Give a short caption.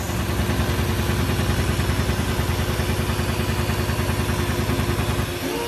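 Automatic perforating machine's needle head punching holes at a fast, even stroke rhythm.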